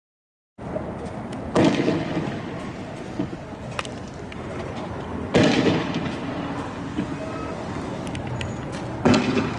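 Three loud, sharp bangs about four seconds apart, each with a short echoing tail, over a steady outdoor din. The sound cuts in from dead silence about half a second in.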